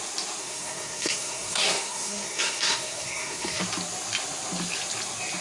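A few sharp clanks against a stainless-steel bowl, the loudest about one and a half seconds in with a short metallic ring. Then the soft, wet squishing of raw chicken pieces being mixed by hand into a thick spice marinade.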